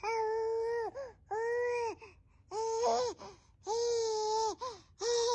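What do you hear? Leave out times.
Baby squealing with delight: a run of about seven high, breathy squeals, each arching up and down in pitch.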